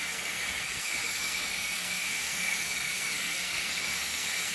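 Power sanders running steadily against a bare metal truck sleeper: a continuous whirring hiss with a steady whine.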